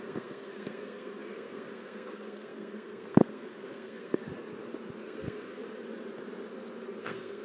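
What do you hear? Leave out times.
Honeybees humming steadily around an open hive, with scattered sharp knocks and clicks from wooden hive frames and boxes being handled.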